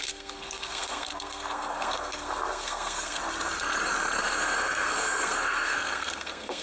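A gust of wind swelling and dying away over about five seconds, followed by a few sharp knocks near the end.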